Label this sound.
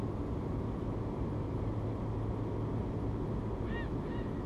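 bird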